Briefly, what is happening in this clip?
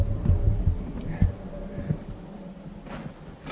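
Footsteps on bare granite, heard as dull, irregular low thuds with an occasional scuff or click, and a faint steady hum underneath.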